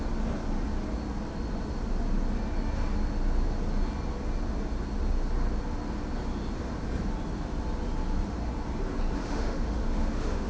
Muhlenberg College Hillel, West Chew Street, Allentown, PA, USA - Dining Hall Closing
The sound of the dining hall being cleaned caught my attention while walking by minutes after its closing. There is a lot of metalic clanking and the sound of the vacuum is a constant, almost soothing sound.